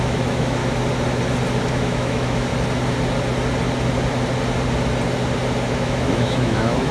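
Spirit box sweeping through radio frequencies: a steady hiss of radio static over a low hum, with a faint brief snatch of sound about six seconds in.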